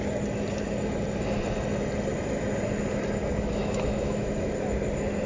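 Steady low background rumble with a constant low hum, an even machine-like drone.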